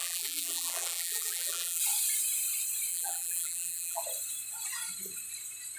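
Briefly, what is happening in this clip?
A spatula scrapes and knocks against a steel wok over a frying hiss.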